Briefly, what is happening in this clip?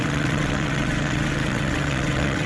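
An engine running steadily at a constant idle, with an even hum that holds throughout.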